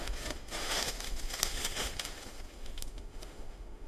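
Clear plastic bags crinkling as hands rummage through a pile of bagged necklaces, busiest in the first two seconds and thinning out toward the end.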